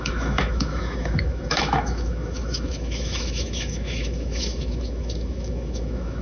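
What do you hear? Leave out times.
Cardstock being folded and creased by hand, with a bone folder rubbing along the folds: irregular paper rustles and sharp crinkly taps.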